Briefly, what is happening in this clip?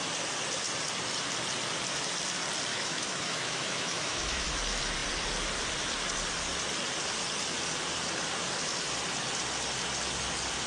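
Heavy rain falling in a steady, even hiss.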